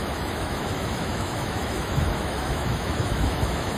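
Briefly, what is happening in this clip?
Steady rushing of a shallow river running over stones, with wind buffeting the microphone in low gusts.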